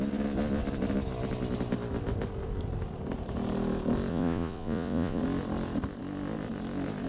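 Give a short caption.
Yamaha dirt bike engine running under the rider, revving up and falling back again and again as the throttle is worked over rough trail.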